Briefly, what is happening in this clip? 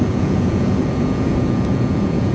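Cabin noise of a Boeing 787-9 landing, heard from a window seat beside its Rolls-Royce Trent 1000 engines. A steady, loud roar of engines and rushing air continues without a break through the last of the approach, the touchdown and the roll along the runway.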